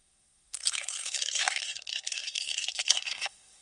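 Liquid pouring and splashing into a bowl for about three seconds, starting shortly after the word "pour" and cutting off suddenly.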